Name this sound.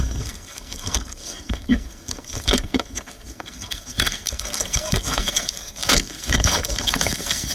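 footsteps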